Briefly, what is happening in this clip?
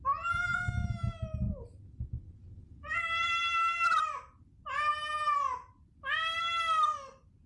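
Tomcat in heat yowling a mating call to a female.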